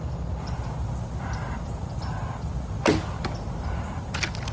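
Toelke Chinook traditional recurve bow shot once, about three seconds in: a single sharp snap of the string on release with a brief ring. A quiet shot.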